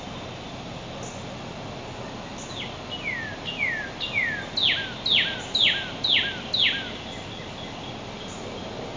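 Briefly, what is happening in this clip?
A songbird singing: two runs of clear whistled notes, each note sliding downward in pitch, the notes coming faster and louder as each run goes on.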